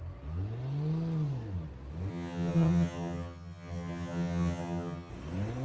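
Drift car's engine being revved repeatedly while standing in the pits, its pitch rising and falling in four smooth revs, each about a second and a half long.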